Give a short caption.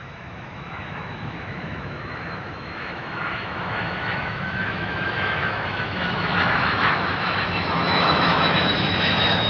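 Airbus A330-303 with GE CF6-80E1A3 turbofans landing. A high fan whine slowly falls in pitch as the jet nears and passes.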